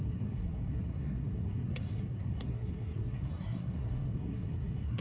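Steady, loud low rumble of an Airbus A330 airliner heard from inside the passenger cabin, with a few sharp clicks along the way.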